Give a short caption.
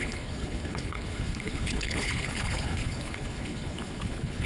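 Water lapping and sloshing against a float tube.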